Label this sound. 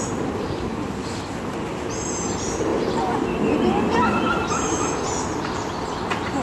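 bird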